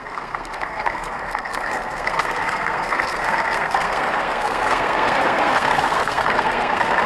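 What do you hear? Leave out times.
Mountain bike rolling fast over a dirt track.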